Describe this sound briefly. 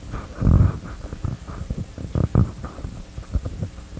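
Low, indistinct murmured voices in the room, in irregular bursts, mixed with low rumbling noises.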